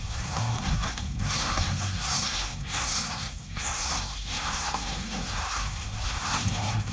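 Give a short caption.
A rubber-gloved hand kneading and squeezing cooked mashed mung beans with sugar in a bowl, making soft, wet squishing sounds that come and go with each squeeze. A steady low hum runs underneath.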